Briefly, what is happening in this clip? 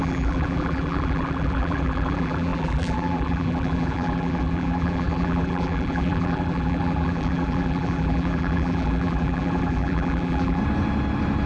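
Cummins ISC diesel engine of a 2002 Gillig Advantage transit bus running, heard from inside the bus.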